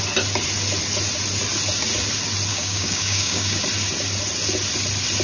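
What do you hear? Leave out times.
Squash cubes, onion and tuna frying in a little oil in a deep pan: a steady sizzle, stirred with a wooden spoon that knocks against the pan a few times.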